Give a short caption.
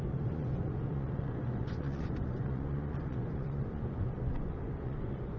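Steady low engine and road rumble of a car driving at speed, heard from inside the cabin.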